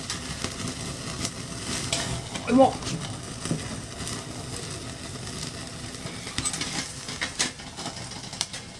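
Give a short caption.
Wood fire crackling in a wood-gas camp stove while sausages sizzle on the grill above it, a steady hiss broken by many short sharp pops and clicks.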